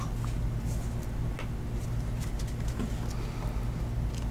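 Trading cards being handled: faint ticks and flicks as cards are set down and thumbed through a stack, over a steady low hum.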